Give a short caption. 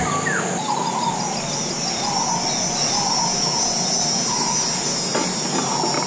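Insects chirring steadily in a high, continuous drone.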